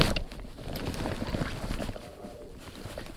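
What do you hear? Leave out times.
Rustling and handling noise of a jacket sleeve and a fishing rod moving right against a chest-mounted microphone.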